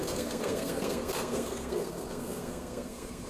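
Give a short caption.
Hard plastic wheels of a child's ride-on toy car rolling across a stone floor.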